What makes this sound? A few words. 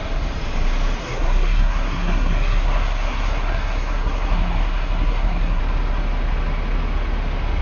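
bus engine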